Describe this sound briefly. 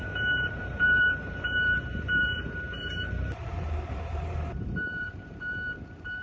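Aircraft tow tractor's warning beeper.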